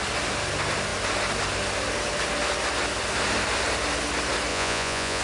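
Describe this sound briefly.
Steady, loud rush of a waterfall tumbling over tufa limestone.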